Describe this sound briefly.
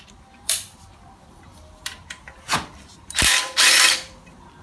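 Hand ratchet loosening the oil pan bolts on a Hyundai Accent engine.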